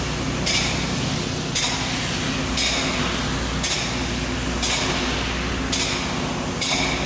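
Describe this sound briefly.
Spray foam gun spraying closed-cell foam in short repeated passes.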